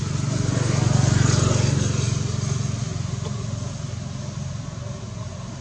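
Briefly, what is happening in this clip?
A motor vehicle driving past.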